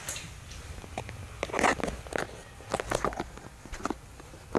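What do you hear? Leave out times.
Scattered sharp clicks and knocks over a low steady hum.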